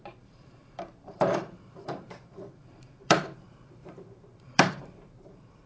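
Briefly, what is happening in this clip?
Plastic vertical louver retaining pins snapping into the slots of a new air-conditioner horizontal louver: a string of sharp clicks.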